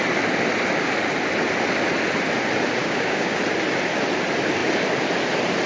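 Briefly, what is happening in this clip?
Shallow river water running steadily over rocky riffles, an even rushing that does not change.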